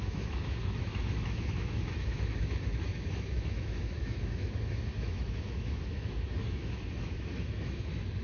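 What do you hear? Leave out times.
Freight train of covered hopper and tank cars rolling past: a steady rumble of steel wheels on the rails.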